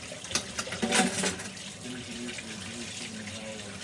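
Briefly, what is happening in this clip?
Kitchen tap running into a sink.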